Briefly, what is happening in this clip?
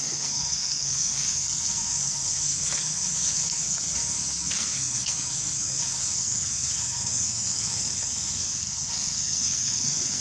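Steady high-pitched insect drone, like a cicada chorus, with a few short soft clicks and rustles.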